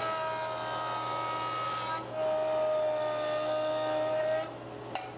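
Ridgid benchtop jointer running with a steady motor whine and cutting hiss as a wooden board is fed across its cutterhead, with a brief dip about halfway through. The sound drops to a faint hiss about four and a half seconds in, followed by a single click.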